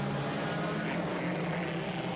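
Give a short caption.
Several dirt-track tuner-class race cars running together at speed, a steady din of overlapping engine notes.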